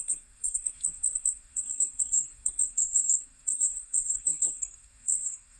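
Twist-type bird call, a metal eye screw turned against a wooden plug, squeaking out a rapid run of short, high chirps, several a second, that stop shortly before the end. The maker finds this take too weak, the pressure too light for a good bird-like call.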